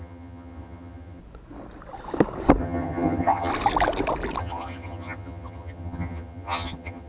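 Water splashing close by while a catch is handled at the surface, with a sharp knock a little under three seconds in and scattered clicks and rustling after it.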